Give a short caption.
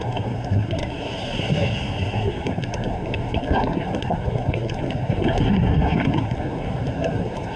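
A scuba diver breathing through a regulator, heard through an underwater camera housing. Each inhale is a short hiss and each exhale a louder burst of bubbles, about three breaths in all, over a steady underwater rumble.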